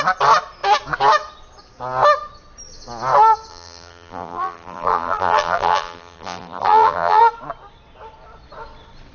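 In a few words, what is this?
goose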